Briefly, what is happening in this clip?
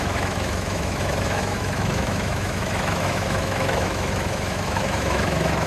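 Valtra T190 tractor engine working steadily under load, driving a Junkkari HJ500 wood chipper.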